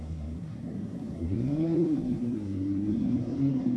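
McLaren P1's twin-turbo V8 running at low revs, then revved: the pitch climbs and falls about one and a half seconds in, and rises and falls again more gently near the end, as the car pulls away slowly.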